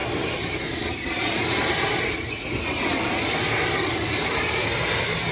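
Hand-held gas blowtorch flame-searing food on a grill: a steady rushing flame noise mixed with sizzling.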